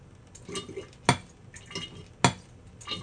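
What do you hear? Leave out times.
Gear oil overflowing from the differential fill hole, dripping into a drain pan.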